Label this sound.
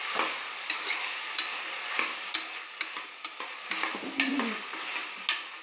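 frying vegetables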